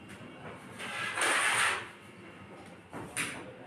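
A hand vegetable peeler scraping down the skin of a white radish: one long, loud stroke about a second in, then a few shorter strokes near the end.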